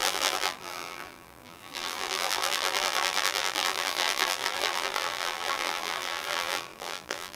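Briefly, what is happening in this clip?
Two-band silvertip badger shaving brush working shaving-soap lather over the face and neck: a steady, fast, wet scratchy brushing.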